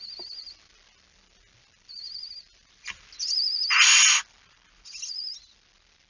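Barn owls in a nest box: short, high, wavering chirps repeated four times, typical of young barn owl chicks. About two and a half seconds in comes a sharp click, then a loud half-second hiss.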